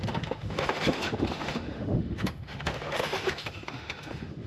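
Pile of scrap being rummaged through and pulled apart: metal and plastic pieces clattering and clinking irregularly, with cables rustling and dragging.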